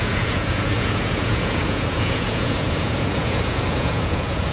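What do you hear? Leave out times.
Steady machinery noise from a truck and a tractor-drawn sugar beet harvester working side by side in a field, heard from inside the truck's cab.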